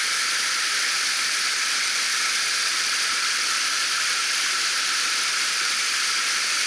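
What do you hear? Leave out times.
Steady rush of a rocky mountain stream, water cascading over boulders, an even hiss with no break.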